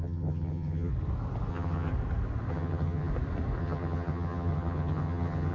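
A car driving, heard from inside the cabin: a steady low rumble of engine and road. A hiss of tyre noise joins about a second in.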